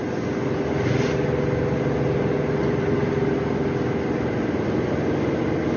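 Soda fountain dispenser running with a steady motor hum: a low drone with a few steady higher tones.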